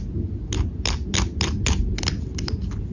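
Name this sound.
plastic toy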